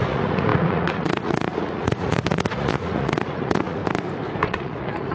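Aerial fireworks display: a rapid, irregular string of sharp bangs and crackles, several a second, over a continuous low rumble of bursts.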